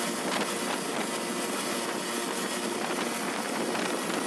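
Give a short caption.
Sachs Komet 50cc two-stroke moped engine accelerating flat out toward top speed.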